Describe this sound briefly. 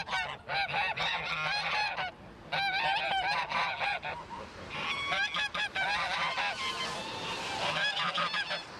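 A group of geese honking: many loud, overlapping honks follow one another almost without pause.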